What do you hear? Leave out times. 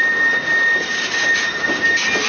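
A freight train of empty flatcars rolling past, its wheels clattering and clanking over the rail joints.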